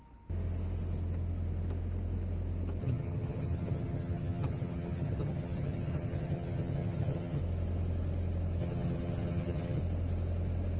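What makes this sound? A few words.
combine harvester engine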